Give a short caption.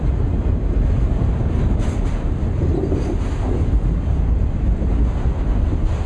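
Loaded auto rack freight cars rolling past at close range: a steady rumble of steel wheels on the rails, with a few faint sharp clicks along the way. Wind buffets the microphone underneath it.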